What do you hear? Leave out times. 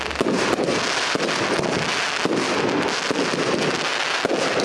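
Professional fireworks display.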